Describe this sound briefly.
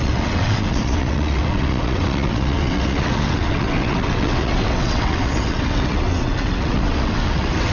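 Intermodal freight train passing close by: a steady rumble and clatter of car wheels on the rails from container well cars and trailer flatcars, with a few brief high wheel squeals.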